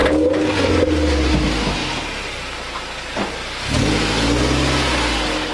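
Toyota Tacoma's 2.7-litre four-cylinder engine pulling under throttle as the truck crawls a dirt trail. It eases off for a couple of seconds mid-way, then comes back on the gas, with a few short knocks.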